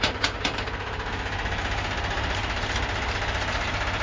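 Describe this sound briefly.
Semi-truck tractor's diesel engine idling steadily, under runs of quick metallic clicks and knocks as air-line gladhand couplings and hoses are handled.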